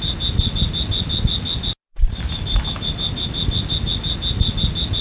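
Insect chirping, an even high pulse about six times a second, over a low rumble. It cuts off about one and a half seconds in and starts again a moment later with a loud thump, as a looped nature-sound recording does.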